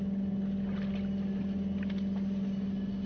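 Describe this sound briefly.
A fishing boat's engine running at a steady drone.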